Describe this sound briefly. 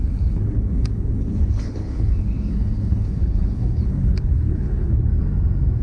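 Wind buffeting the microphone, a loud, steady low rumble throughout.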